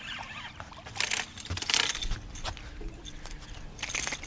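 Metallic jangling of a popping-cork rig's beads and wire as a hooked fish shakes and is reeled to the boat, starting about a second in.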